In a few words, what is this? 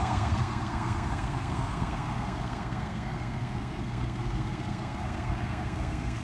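ambient noise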